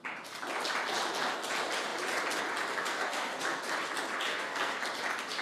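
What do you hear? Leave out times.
Audience applauding, many hands clapping at once.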